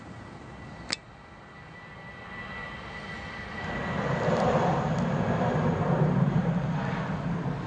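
A distant engine drone that grows louder from about two seconds in and stays loud, with a single sharp click a little under a second in.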